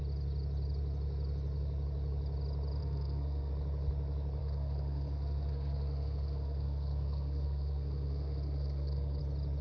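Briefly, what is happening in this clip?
Outdoor evening ambience.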